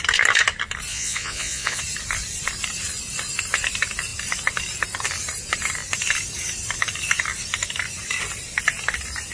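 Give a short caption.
Aerosol spray-paint can hissing in long bursts with brief breaks as paint is sprayed over a honeycomb truck grille.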